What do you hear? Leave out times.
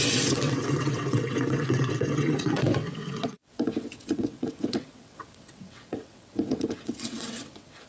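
Kitchen tap running into a stainless-steel sink.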